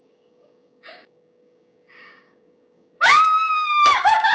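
A woman's high-pitched scream of joy bursts out about three seconds in, held for nearly a second, then breaks into shorter excited shrieks. Before it, only a faint steady hum.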